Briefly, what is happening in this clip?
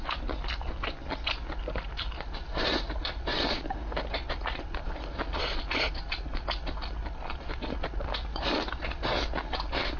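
Close-miked eating sounds: a person chewing mouthfuls of noodles and rice, with many short wet clicks and crunches at irregular intervals, over a steady low hum.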